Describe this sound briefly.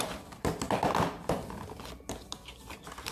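Cardboard door of an advent calendar being torn open by hand and the packaging inside crinkled and handled.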